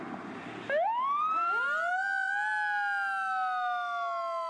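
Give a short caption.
Fire engine's diesel engine running and swelling as the rig pulls out.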